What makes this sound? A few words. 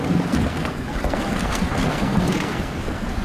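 sea waves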